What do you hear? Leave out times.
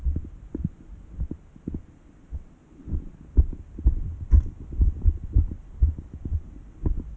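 Footsteps of a person walking a dirt trail, heard as low thuds over a low rumble.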